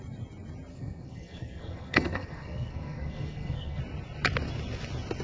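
Two bushbuck rams clashing horns: two sharp knocks about two and a half seconds apart, over a low steady rumble.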